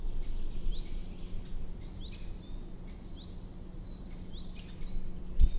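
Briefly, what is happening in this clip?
Small birds chirping and singing in quick repeated phrases throughout, over a low rumble with a few dull knocks. A steady low hum runs through most of it.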